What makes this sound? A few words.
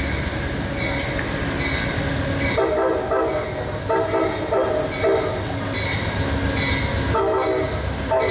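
passenger train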